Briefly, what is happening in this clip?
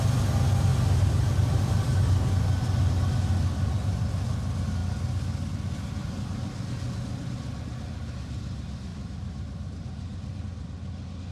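Loaded coal hopper cars roll past with a high steady whine from the wheels.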